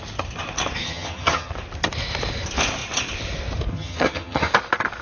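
Sharp knocks and clicks from a skater shifting on top of a chain-link fence, with the board and the fence knocking together, over a low wind rumble. There are scattered clicks, then a quick run of about five loud knocks about four seconds in.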